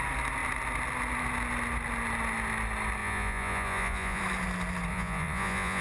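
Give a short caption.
Motorcycle engine heard from the bike being ridden, running at a steady road speed, its note rising and falling gently with the throttle.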